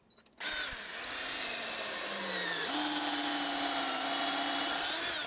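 Cordless drill drilling into a door jamb at the marked latch position. It starts about half a second in and runs steadily for about five seconds, its pitch dipping and then steadying about halfway through, and it cuts off suddenly near the end.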